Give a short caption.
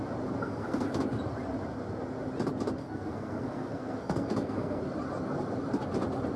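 Narrow-gauge railway passenger coach running along the track: a steady rumble.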